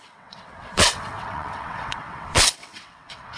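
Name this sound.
shotgun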